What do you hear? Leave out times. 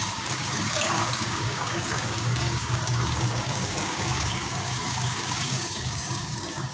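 Boiled water poured from a stainless kettle into a mug, and from the mug into a frying pan of tomato gravy: a steady pouring and splashing of water.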